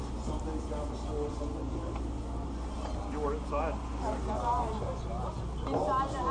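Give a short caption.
Indistinct voices of a group of people talking quietly.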